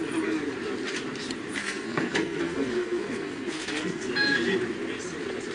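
Indistinct chatter of many people talking at once in a room, with frequent sharp clicks scattered through it and a short high beep-like note near the end.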